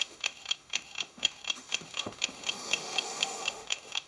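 A mechanical clock ticking with a quick, even beat, with one dull knock a little over two seconds in.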